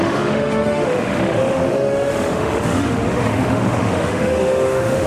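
Pro Stock drag racing engine running steadily in the staging lanes, its pitch drifting slightly up and down.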